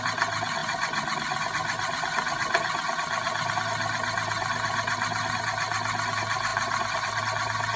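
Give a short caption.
Euler's disk, a heavy metal disc, spinning and rolling around on its mirror base, making a steady, fast whirring rattle.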